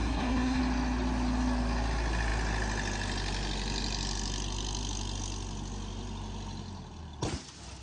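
Military wrecker's diesel engine running as it tows a crane with a blown tire across gravel, the noise fading as they move away. A single sharp knock about seven and a half seconds in.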